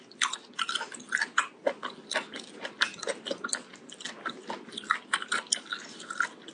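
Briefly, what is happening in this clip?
Close-miked chewing and biting of cooked octopus tentacle: a dense run of mouth clicks and smacks.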